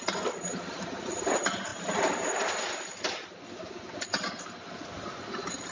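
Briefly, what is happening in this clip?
Horizontal-spindle duplex surface grinding machine running, with coolant pouring and splashing through its magnetic separator and a steady low hum underneath. Sharp metallic clicks come now and then, about five in all.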